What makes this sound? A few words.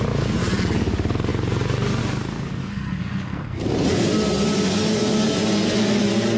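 dirt bike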